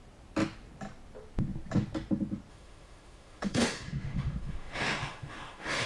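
Hammer striking a steel punch on the mower's steel frame rails to mark hole positions for drilling: a few sharp metal taps, the loudest about three and a half seconds in, with tools being handled and scraped in between.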